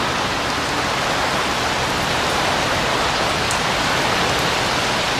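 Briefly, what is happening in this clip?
Steady rain falling on a swimming pool and its surroundings: an even hiss, with a few separate drop ticks here and there.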